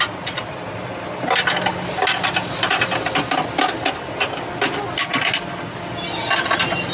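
Irregular sharp metallic clanks and clicks, starting about a second in and coming several a second at times, as metal tools and the swing-bolt clamps on the lid of a steam curing vessel are handled, over a faint low hum.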